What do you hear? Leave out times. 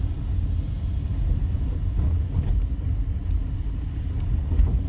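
Steady low rumble of a Chevrolet car's engine and tyres heard from inside the cabin as the car drives uphill.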